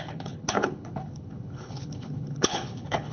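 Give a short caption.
Irregular metal clicks and clinks of a box-end wrench working the rusty 10 mm radiator fan shroud bolts, coming in short clusters.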